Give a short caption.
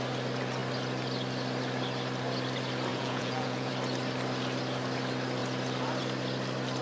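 Ferry's engine running with a steady low drone, over a constant rushing hiss of water.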